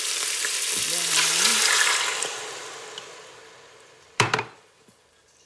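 Pork sizzling in a hot Instant Pot insert as a wooden spoon stirs it. The sizzle swells as the dissolved caldereta sauce goes in, then dies away over a couple of seconds as the liquid cools the pot. About four and a half seconds in comes a sharp knock, the loudest sound, with a lighter one just after.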